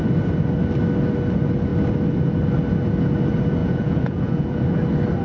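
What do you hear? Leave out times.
Cabin noise inside a Boeing 737-800 on final approach: the steady low rumble of airflow and the CFM56-7B engines, with a steady hum on one note above it.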